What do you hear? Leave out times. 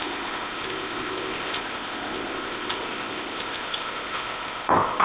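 Mustard seeds, urad dal, curry leaves and dried red chillies sizzling in hot oil in a metal kadai, with scattered clicks.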